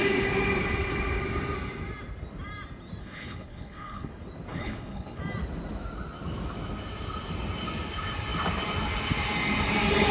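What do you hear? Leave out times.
Two double-deck electric trains passing a platform one after the other. First an NSW TrainLink V-set intercity train builds to a loud steady pass with a whine of several pitches.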